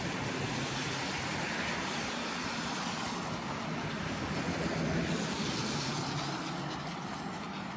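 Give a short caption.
Road traffic passing along the street.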